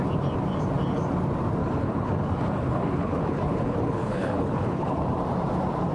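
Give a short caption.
Steady road and engine noise heard inside a cargo van's cabin at freeway speed.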